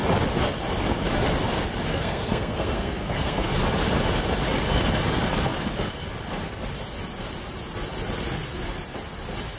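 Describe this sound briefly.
A long freight train of container wagons rolling past, its wheels and cars rumbling steadily with thin high squeals from the wheels.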